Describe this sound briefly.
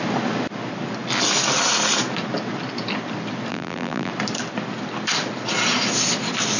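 Close-miked eating of saucy black-bean-sauce instant noodles: several loud wet slurps.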